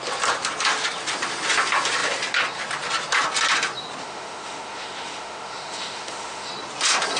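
Aluminium foil oven liner crinkling in short, scattered rustles as its edge is folded over an 18-gauge wire, faint throughout, with a quieter stretch in the middle.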